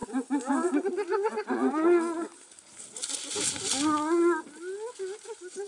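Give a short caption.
Spotted hyenas giggling: fast runs of short, high, repeated notes that waver and rise.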